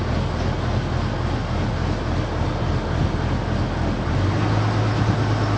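A boat's engine running steadily, heard inside the cabin as a continuous drone with a low hum; a deeper hum comes in about two-thirds of the way through.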